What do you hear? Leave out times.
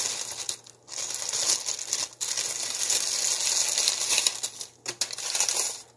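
Clear plastic bread bag crinkling as hands reach into it and handle the loaf, in several bursts with short pauses between.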